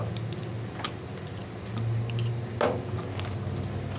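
Metal spoon tapping and scraping against a plastic cup as yogurt is spooned around the rim: a few sharp ticks, the loudest about three seconds in, over a steady low hum.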